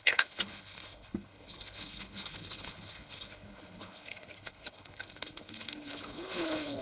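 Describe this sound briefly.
Plastic oil jug and funnel being handled.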